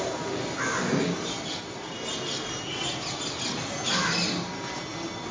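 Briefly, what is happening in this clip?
Birds calling now and then, crows cawing among them: a few short calls scattered over a low background hum.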